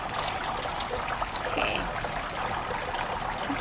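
Steady trickling, water-like noise with no clear breaks.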